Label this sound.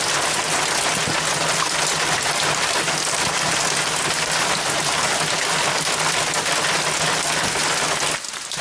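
rain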